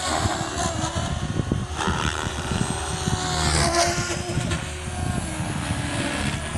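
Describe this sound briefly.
SAB Goblin 570 electric radio-controlled helicopter flying 3D aerobatics: the rotor blades and motor whine, their pitch rising and falling again and again with the manoeuvres.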